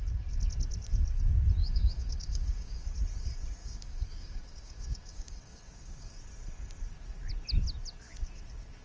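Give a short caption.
Outdoor ambience: a gusty low rumble, the loudest sound, under an insect's high steady trill that breaks into runs of rapid pulsed chirps several times.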